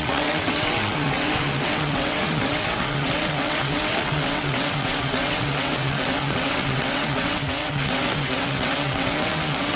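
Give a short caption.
A small old Toyota sedan doing a burnout.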